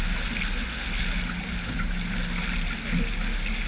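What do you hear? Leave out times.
Sailboat under way: a steady rush of water along the hull and wind over the boat, with a low rumble of wind on the microphone.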